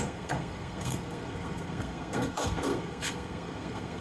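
Light latch clicks as the newly replaced tailgate lock on a 1986 Chevy S10 Blazer is worked. About two and a half seconds in come two loud metal clunks, a third of a second apart, as the tailgate is released and drops open.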